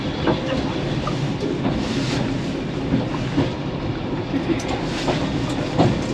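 Narrow-gauge Talyllyn Railway carriage running along the track, heard from inside the wooden compartment: a steady rumble with irregular clicks and knocks from the wheels on the rails.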